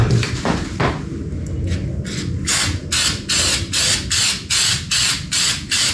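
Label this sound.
spray bottle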